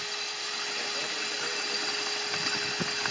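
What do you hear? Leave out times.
Electric diamond core drill on a stand, water-fed, running steadily at full speed with a constant motor whine as its bit cuts a core from a concrete block.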